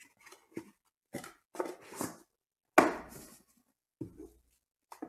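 Trading cards and a cardboard box being handled on a table: a series of short rustles and taps, with a louder thump about three seconds in as something is set down.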